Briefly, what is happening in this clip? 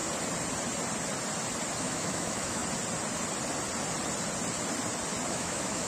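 River water rushing steadily over a series of low rock-ledge cascades.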